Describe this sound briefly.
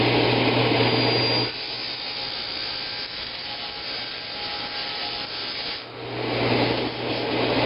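Table saw with a worn fine-tooth Diablo carbide cabinetry blade cutting 0.020-inch aluminum sheet.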